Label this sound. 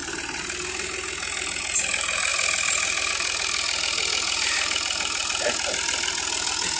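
tractor engine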